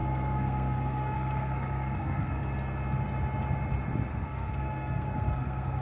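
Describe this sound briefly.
Tractor diesel engine running steadily under load as it drives a rotavator through dry soil, with a steady whine over its low hum and faint light ticks.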